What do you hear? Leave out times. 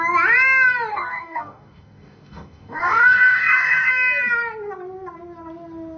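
A grey cat giving long, drawn-out meows at a person's hand.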